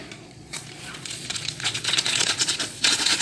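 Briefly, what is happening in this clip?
A plastic seasoning sachet is snipped open with scissors.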